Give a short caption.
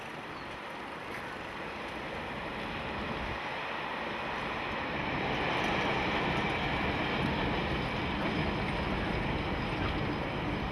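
Outdoor ambience beside an elevated metro line: a steady wash of traffic and train noise that shifts several times.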